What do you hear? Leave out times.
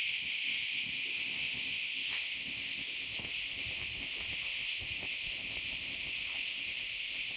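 A dense chorus of many cicadas singing in the pine trees: a very loud, steady, shrill buzz that never breaks.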